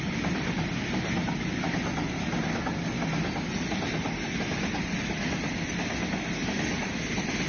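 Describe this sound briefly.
Long rake of loaded petroleum tank wagons rolling past close by, its wheels clattering over the rail joints in a steady rumble.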